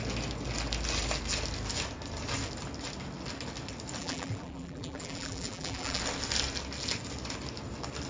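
Clear cellophane wrap crinkling and rustling in the hands as it is gathered around a pulp-coated apple and tied off with ribbon, a steady run of small crackles.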